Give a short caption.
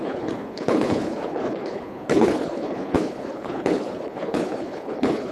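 Aerial fireworks bursting in quick, irregular succession.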